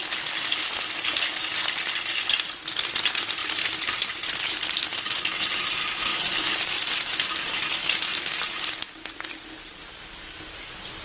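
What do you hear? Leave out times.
Water pouring from a glass-disc waterfall tap into a stainless steel sink, a steady rushing splash.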